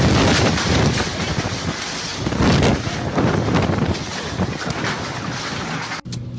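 Violent tornado wind blasting the phone's microphone: a loud, rushing noise that surges in gusts and cuts off abruptly near the end.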